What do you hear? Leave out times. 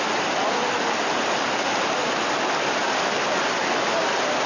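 Shallow mountain stream rushing and splashing over boulders: a steady, dense rush of water.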